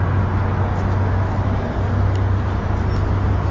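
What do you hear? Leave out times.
Road traffic: motor vehicles passing on a multi-lane city street in a steady stream.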